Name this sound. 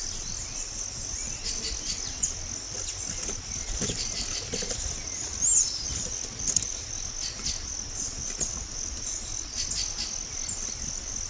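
bird wings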